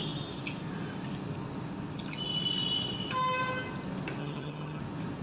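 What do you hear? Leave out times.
Eating by hand from a steel plate: fingers squishing and mixing soft papaya curry and rice, small clicks of fingers against the metal, and chewing.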